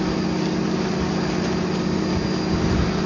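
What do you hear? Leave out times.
Fishing boat's engine running with a steady low hum, a faint high whine sitting above it.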